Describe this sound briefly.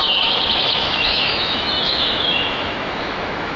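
Songbirds singing, with many short, overlapping phrases of rapid repeated high notes throughout.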